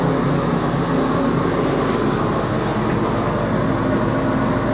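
Steady hum of a room ventilation fan: an even low drone with a hiss above it.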